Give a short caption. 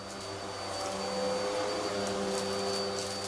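Vax Zoom Pet U87-ZM-P upright vacuum cleaner's 1800 W motor running steadily with a thin high whine as it is pushed back and forth over carpet.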